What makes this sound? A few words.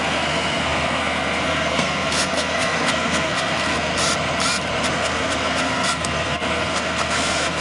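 vehicle engine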